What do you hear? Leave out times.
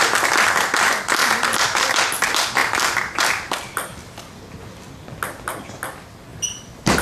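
Table tennis ball clicking off bats and the table in a rally, in a stretch of sparse separate clicks with one heavier knock, set between two loud stretches of dense hall noise that PANN hears as voices.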